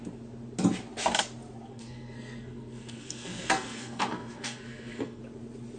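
Metal tools clinking and clattering on a workbench as a hand file is picked up: a string of sharp knocks with a short scraping stretch in the middle.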